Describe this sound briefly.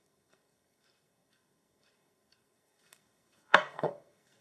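A copper coin set down on a wooden board.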